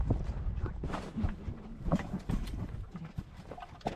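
Dry grass brush rustling and crackling, with irregular footsteps and knocks, as a person pushes through and settles into a grass-covered hunting blind.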